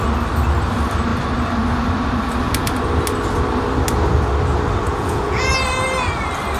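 Steady low rumble of a moving Amtrak train, with a few light clicks and, about six seconds in, a short high meow-like cry that falls in pitch.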